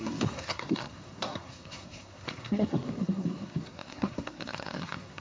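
Scattered small knocks, clicks and splashes of a hook-chain fishing line being hauled by hand out of shallow water into a wooden boat.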